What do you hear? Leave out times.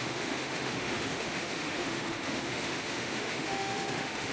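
A heavy hailstorm: a loud, steady, dense clatter of countless hailstones striking the ground and nearby surfaces.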